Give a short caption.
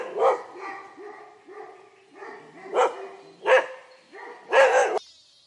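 Dog barking repeatedly, about ten barks, several of them in quick pairs.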